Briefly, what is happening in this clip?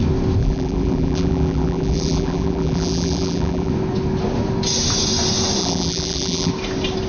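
Running tram heard from inside the cabin: a steady low rumble with a constant electric hum and small rattles.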